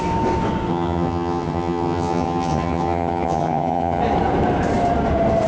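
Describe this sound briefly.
Keikyu New 1000 series train's Toyo IGBT-VVVF inverter and traction motors whining in steadily falling tones as the train slows, over the rumble of wheels on track, heard from inside the car.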